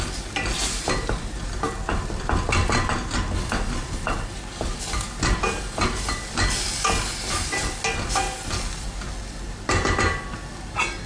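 A wooden spoon stirs and scrapes minced meat frying in a stainless-steel pot, with a low sizzle under repeated short scraping strokes. A couple of sharper knocks come near the end as a metal pot lid is handled over the pot.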